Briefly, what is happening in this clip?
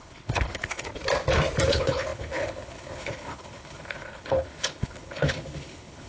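Red plastic casing of a Milwaukee M12 radio being handled and pried apart: repeated plastic clicks, knocks and scrapes in bursts, with short pauses between them.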